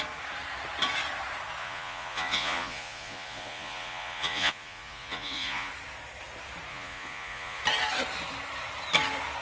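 Metal spatula scraping and knocking against a wok while chicken pieces and chicken feet are stir-fried, a stroke every second or so, over a steady sizzle of frying.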